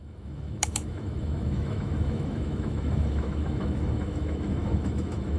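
Steady low rumble of a moving escalator, with two quick clicks about half a second in.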